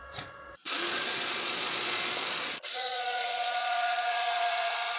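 Electric jigsaw cutting through an 18 mm pine board, starting about a second in. The sound breaks off abruptly near the middle and resumes at once, now with a steady motor whine over the cutting noise.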